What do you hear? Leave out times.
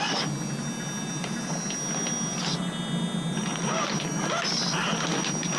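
Gmade GOM RC rock crawler's electric motor and gears whining steadily as it crawls over rocks, with the tyres and chassis scraping and knocking against stone now and then.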